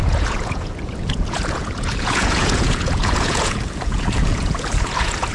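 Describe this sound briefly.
Wind buffeting the microphone, with the gusty rumble rising and falling, over small waves lapping and splashing in shallow water along a reef shore.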